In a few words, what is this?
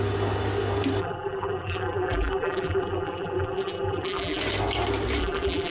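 sewing machine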